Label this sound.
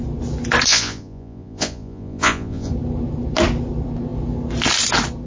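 slime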